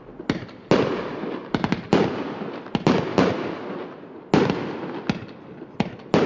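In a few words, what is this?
fireworks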